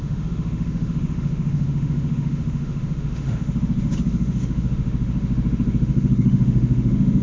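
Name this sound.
engine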